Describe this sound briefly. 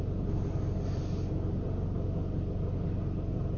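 Steady low hum of honey bees around an open hive.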